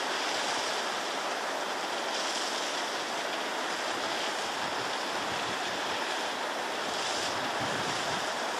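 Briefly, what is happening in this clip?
Steady, even rushing noise of the open mountainside.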